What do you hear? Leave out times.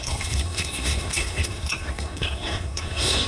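Footsteps crunching through dry fallen leaves on a dirt trail, an uneven run of crackling steps, with light metallic jingling from dog collar tags.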